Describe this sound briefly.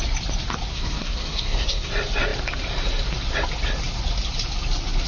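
Steady rush of running water, with scattered soft clicks and mouth sounds of someone picking at and chewing cooked fish close by.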